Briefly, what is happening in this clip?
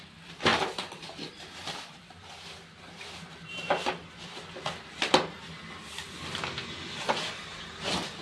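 Cardboard toy box being opened and handled: irregular knocks, scrapes and rustles of the box and its cardboard insert as the RC stunt car and its remote are taken out.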